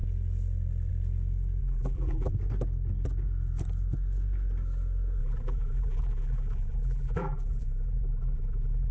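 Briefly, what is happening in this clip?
Excavator's diesel engine running steadily, with scattered knocks and cracks over it as it works at an uprooted tree stump.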